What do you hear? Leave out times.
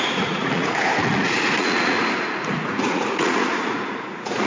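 Squash ball being struck by rackets and hitting the walls during a rally.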